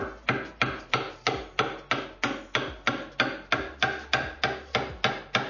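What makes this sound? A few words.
mallet and chisel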